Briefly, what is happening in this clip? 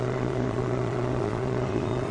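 Steady mechanical drone of spray-booth equipment, a constant low hum with two steady higher tones over an even hiss, unchanging throughout.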